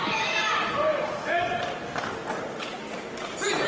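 Indistinct voices calling out across a large, echoing sports hall, with a louder call near the end and a few dull thuds.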